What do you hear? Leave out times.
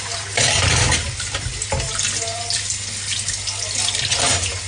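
Kitchen tap running into a stainless steel sink while raw chicken is rinsed by hand under the stream. A few louder bursts of splashing break the steady flow.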